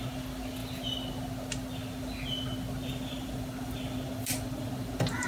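Light clicks and faint scrapes of a kitchen knife being handled at a sink: two sharp clicks near the end, the second with a brief ring, over a steady low hum.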